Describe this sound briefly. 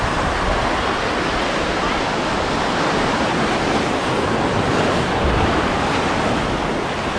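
Small surf breaking and washing over a rocky shoreline, with wind buffeting the microphone.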